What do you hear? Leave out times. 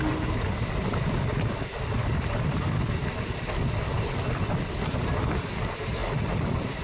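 Passenger train running at speed, heard from an open coach door: a steady heavy rumble of wheels on rails with wind rushing past.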